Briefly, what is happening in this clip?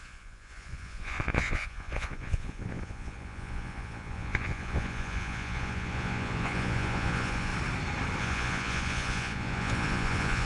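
Skis hissing and scraping over snow on a fast downhill giant slalom run, mixed with wind rushing over the action camera's microphone.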